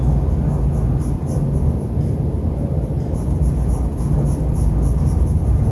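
Pencil scratching on paper in short, quick shading strokes, coming about four or five a second in the second half, over a steady low hum.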